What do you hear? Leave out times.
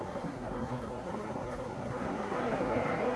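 Tos SU-125 heavy-duty engine lathe running with no load, its 49-inch four-jaw chuck turning at about 224 RPM, with a steady drone from the headstock and motor.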